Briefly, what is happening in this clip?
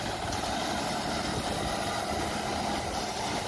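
Freightliner M2 rear-loader garbage truck's diesel engine running steadily as the truck pulls away.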